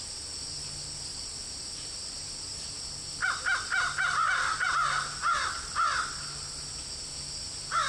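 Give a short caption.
Crows cawing in three bouts of rapid, overlapping caws.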